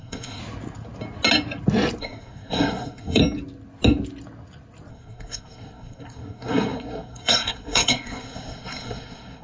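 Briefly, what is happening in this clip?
Metal fork clinking on a plate of rice and vegetables, a handful of sharp clinks spread apart, with soft chewing between them.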